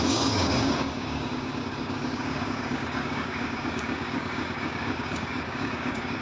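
1989 Kawasaki GPX750R's inline-four engine running with the choke off. It is given a couple of quick throttle blips, then settles into a steady idle about a second in.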